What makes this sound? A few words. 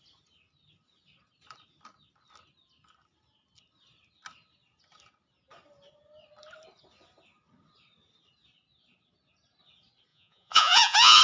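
junglefowl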